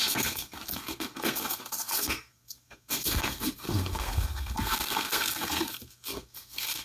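Foil-wrapped trading card packs and a cardboard box rustling and crinkling as the packs are slid out of the box. It breaks off briefly about two seconds in.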